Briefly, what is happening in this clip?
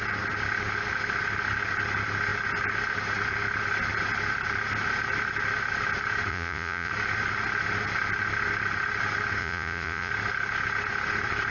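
Light aircraft's piston engine and propeller running steadily in cruise flight.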